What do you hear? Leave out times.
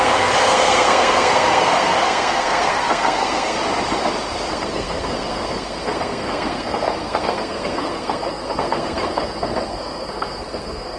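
Coupled E5 and E6 series Shinkansen train running past along the platform track: a steady rush of wheels on rail that builds.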